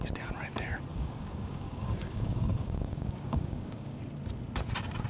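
A man whispering close to the microphone, with scattered short clicks and rustles.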